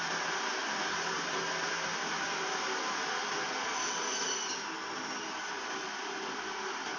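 Electric meat band saw running steadily, with a higher-pitched grinding for about a second some three and a half seconds in as pork is fed through the blade; the sound drops a little after the cut.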